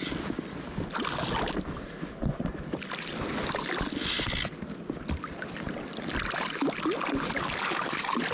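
Lake water splashing as a hooked cutthroat trout is brought in and landed. There are separate splashes at about one and four seconds in, then busy splashing and sloshing over the last few seconds as the fish reaches hand.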